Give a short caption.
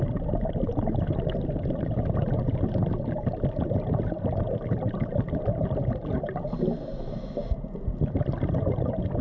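Underwater water noise picked up by a camera submerged at a coral reef: a steady, muffled sloshing and crackling.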